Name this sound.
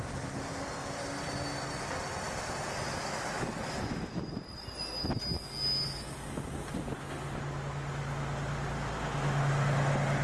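maintenance train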